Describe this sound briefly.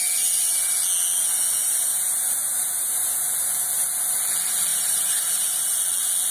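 CNC vertical milling machine cutting a polycarbonate rod: the spindle and cutter run steadily, with a strong high hiss over the machining noise.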